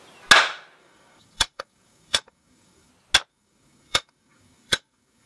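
Seven sharp hammer blows on a wooden block, driving a carrier bearing down onto the post of a Ford 8.8-inch differential carrier, with the old bearing race as the driver. The first blow is the loudest and the rest come about one a second. The bearing is still working its way down the post and has not yet seated.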